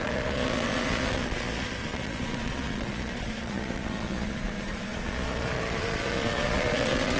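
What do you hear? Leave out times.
Sportbike engine heard onboard at track speed under wind rush.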